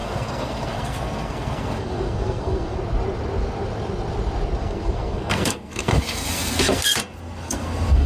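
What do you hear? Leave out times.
Ka-52 attack helicopters running on the ground, heard in several cut-together clips.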